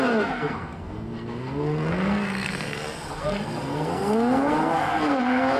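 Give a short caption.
Dodge Charger's engine revving hard in rising and falling surges while its rear tires spin through donuts, with tire squeal throughout.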